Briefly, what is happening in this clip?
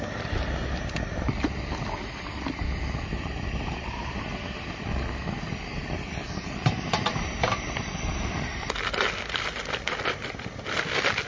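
Camp-cooking noise: a portable gas stove heating a pot of water, with the crackle and crinkle of food packets being handled and emptied.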